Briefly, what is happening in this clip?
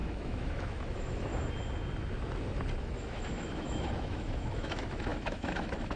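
Ride noise from an electric mountain bike descending dirt singletrack: a steady rumble of knobby tyres and wind on the handlebar-mounted microphone.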